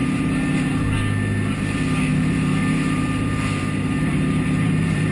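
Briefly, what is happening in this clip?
Dive boat's engines running steadily under way, a constant low drone with a faint steady whine above it.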